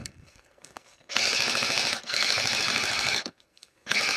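Airsoft rifle firing on full auto, close by: three rapid bursts, the first about a second long, a slightly longer one straight after it, and a short one near the end.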